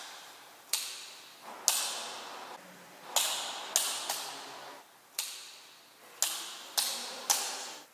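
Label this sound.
taps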